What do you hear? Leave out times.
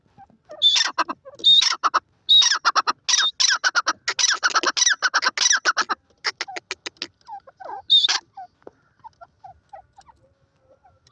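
Grey francolin calling.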